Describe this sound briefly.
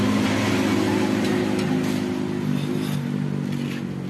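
A motorcycle rides past on a wet road.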